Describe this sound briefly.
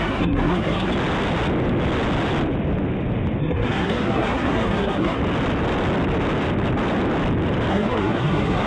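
Loud, steady rush of wind over the onboard camera's microphone on a Multiplex EasyStar II model plane in flight, with a few brief dips in its hiss.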